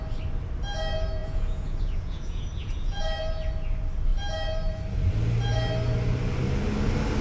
Mysterious bunker signal tone with passing mice, Headlands CA
I went to record a mysterious sound in a locked bunker and found some mice live inside
Marin, California, United States of America